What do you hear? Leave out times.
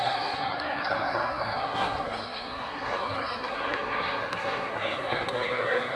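Basketball practice in a gym hall: a basketball dribbling and bouncing on the hardwood court, under continuous overlapping voices of players and coaches calling out.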